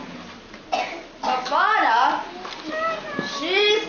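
Children's voices talking, not clearly worded, with a short cough about a second in.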